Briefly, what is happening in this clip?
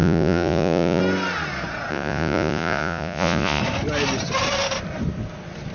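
Off-road 4x4 engines revving hard in repeated surges, the pitch climbing and falling.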